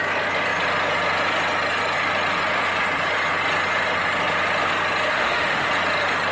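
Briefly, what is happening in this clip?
Truck-mounted compressor borewell drilling rig running at a loud, steady level. Its engine and air compressor drone while compressed air blows water and rock cuttings out of the bore.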